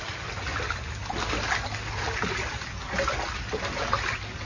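Shallow floodwater, 3 to 4 inches deep on a garage floor, sloshing and trickling in scattered small splashes over a low steady hum.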